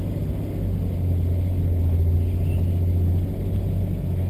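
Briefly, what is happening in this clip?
A 1960 Willys Station Wagon's engine running under load as the wagon climbs a rock ledge, the revs rising and falling several times.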